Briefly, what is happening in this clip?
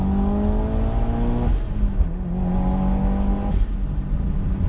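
Mitsubishi Lancer Evo VIII's turbocharged four-cylinder engine heard from inside the cabin.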